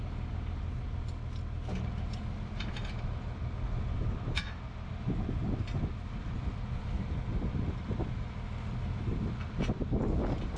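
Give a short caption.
Metal clinks and scrapes of wrenches on a 9/16 bolt and the steel links of a chain harrow while a broken link is refastened, over the steady low drone of an idling tractor engine.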